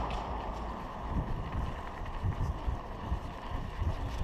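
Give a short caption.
Wind rushing and buffeting on a GoPro's microphone while riding a bicycle along an asphalt road, with steady tyre and road rumble.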